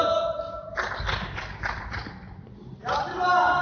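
Voices on an indoor five-a-side football pitch, with a few sharp knocks about a second in, echoing in a large dome hall.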